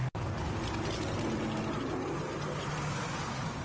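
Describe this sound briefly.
Cars driving past on a street: a steady low engine rumble with tyre and road noise.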